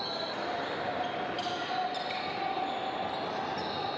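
Basketball game sounds echoing in a large gymnasium: a ball bouncing on the hardwood court, with a sharp knock about one and a half seconds in, over the steady hubbub of players and spectators.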